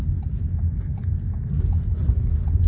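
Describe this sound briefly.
Car tyres rolling slowly over a gravel road, heard from inside the cabin: a steady low rumble with scattered small stone pops and crackles.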